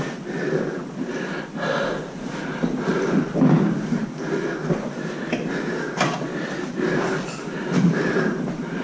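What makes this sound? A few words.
breathing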